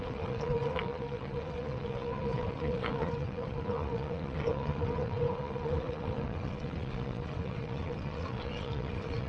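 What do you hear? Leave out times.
Riding noise from a bicycle on a path: a steady rumble with a steady mid-pitched whine throughout and a few short clicks.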